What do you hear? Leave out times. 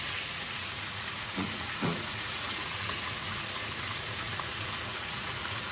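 Chicken pieces rubbed with turmeric sizzling in hot oil in a frying pan, a steady hiss that gradually gets a little quieter.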